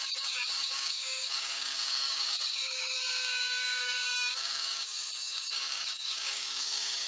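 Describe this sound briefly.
Cordless angle grinder cutting through a protruding steel coach bolt, a steady high-pitched grinding whine.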